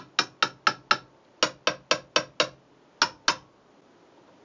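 Sharp knocks, about a dozen in three quick runs, as parts inside an opened Pioneer SX-950 receiver are tapped in a knock test for an intermittent glitch. The fault does not respond to the knocking, which points to a dodgy test adapter connector rather than the amplifier.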